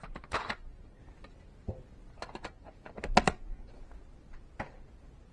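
Colored pencils and their set being handled, making a scatter of light clicks and knocks, with the loudest knock about three and a half seconds in.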